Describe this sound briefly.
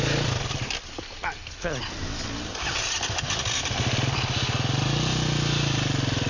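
Enduro dirt bike engine (Sherco) under the rider, revving up and down as it pulls over rough singletrack.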